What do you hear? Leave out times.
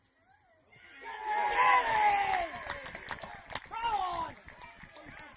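Several voices of players and spectators shouting and calling across an outdoor football pitch.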